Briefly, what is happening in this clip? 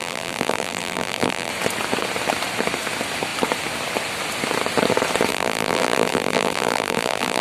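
Steady rain falling on wet ground and leaf litter, a constant hiss dotted with many small drop ticks.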